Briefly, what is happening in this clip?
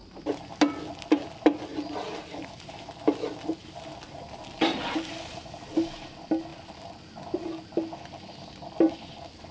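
Utensil scraping and tapping against a skillet while eggs are scrambled, a quick run of clicks over a steady sizzle.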